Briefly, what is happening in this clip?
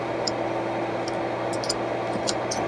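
Irregular faint clicks from the push buttons on a Blaupunkt Monterey SQR 23 car radio's front panel as they are pressed and worked by hand, over a steady low hum.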